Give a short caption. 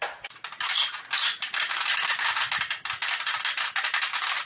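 Plastic clicking and rattling as Nerf Longshot blaster parts are handled and fitted back together.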